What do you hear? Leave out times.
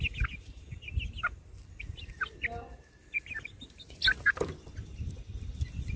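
Young chickens, chicks about a month old, peeping and chirping in short high calls scattered throughout while they peck at food on the grass. Low rumbling on the microphone runs underneath.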